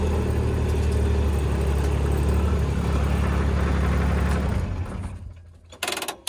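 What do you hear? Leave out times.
Side-by-side utility vehicle's engine running as it drives slowly along a woodland trail, heard from inside the cab.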